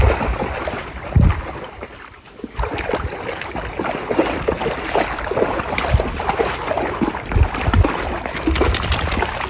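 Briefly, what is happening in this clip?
Several Akbash dogs wading through shallow water, a steady sloshing full of small irregular splashes, with a few brief low thumps.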